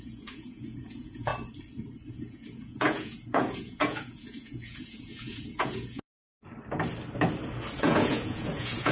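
Wooden spatula scraping and stirring seasoned grated coconut in a nonstick frying pan, with a light sizzle, as the coconut is cooked until fairly dry. The strokes are spaced out at first, the sound cuts out for a moment about two-thirds through, then the stirring and sizzle become busier.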